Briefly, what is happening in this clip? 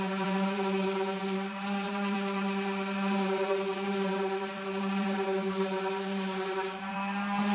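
Random orbital sander running steadily against the hardened filler over a fiberglass wing patch, a constant motor whine with gritty sanding hiss.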